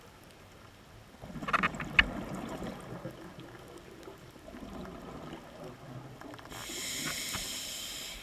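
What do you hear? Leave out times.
Scuba diver breathing through a regulator: several slow breaths, each a short hiss of air drawn through the demand valve, alternating with a longer bubbling rush of exhaled air.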